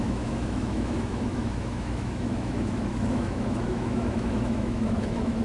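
Motorized detergent and masala mixing machine running, a steady mechanical hum from its motor and drive.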